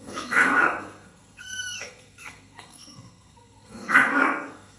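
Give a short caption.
Fennec foxes vocalizing at close range.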